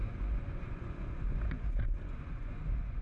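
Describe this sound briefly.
Dirt bike engine running as it is ridden, its pitch rising and falling with the throttle.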